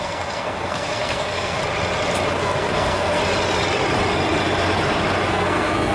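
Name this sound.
railcar engine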